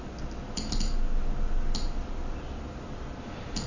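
A few faint, sharp clicks from computer input: a quick run of three just before a second in, a single click near two seconds and another near the end.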